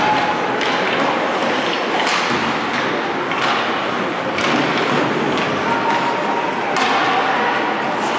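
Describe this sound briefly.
Ice hockey play in a rink.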